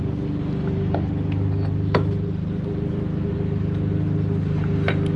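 A few light clicks and clinks of scooter transmission parts being handled as the drive belt and variator pulley are fitted, the sharpest about two seconds in, over a steady low hum.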